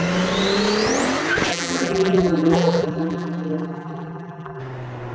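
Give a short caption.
Volkswagen Golf engine revving hard as the car accelerates.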